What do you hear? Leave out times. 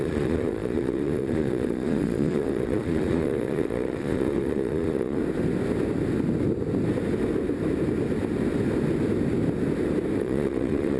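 Twin motors and propellers of a Nitroplanes Grand Cruiser RC plane running steadily, heard from a GoPro mounted on the plane itself, a loud low rush mixed with wind noise over the camera.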